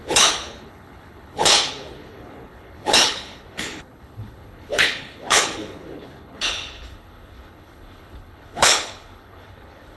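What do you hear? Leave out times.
Golf drivers striking balls in driving-range bays: about a dozen sharp cracks at uneven intervals, each with a short echo.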